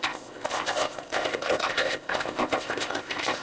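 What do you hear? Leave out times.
Cardboard shipping box being opened by hand: the packing tape cut and the flaps pulled open, a quick irregular run of crackles, scrapes and taps.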